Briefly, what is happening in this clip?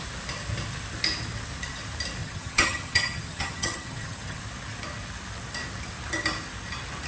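A metal ladle scraping and clinking against a metal wok as sliced meat is stir-fried over a steady low sizzle.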